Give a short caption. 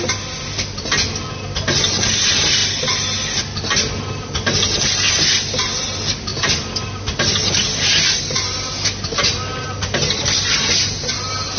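Automatic seed packing machine running through its cycle.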